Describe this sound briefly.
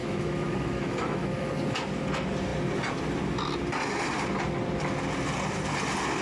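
Heavy machinery running steadily, a hum with a few held tones, while scrap sheet metal clanks and scrapes as an excavator's lifting magnet loads it into a hydraulic scrap-metal baler.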